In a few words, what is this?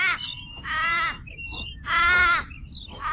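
animal call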